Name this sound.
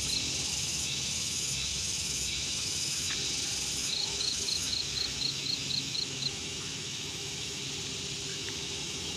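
insect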